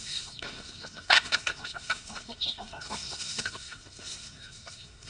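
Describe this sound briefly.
Chickens clucking, faint, with many short high peeps that fit the chicks.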